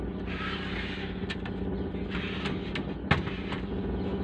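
Power amplifier with a newly fitted USB/MP3 player board giving out a steady buzzing hum through its speaker, with a few sharp clicks. The noise is the amplifier's fault: the repairer traces it to the USB board's grounding and cures it by earthing the board.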